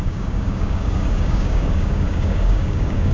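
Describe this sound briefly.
Pickup truck driving, heard from inside the cab: a steady low rumble of engine and tyres.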